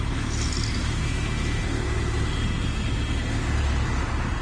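LiAZ 5292.67 city bus's YaMZ-53624 compressed-natural-gas engine running with a steady low rumble, heard from just behind the bus, with road traffic around it and a car passing about four seconds in.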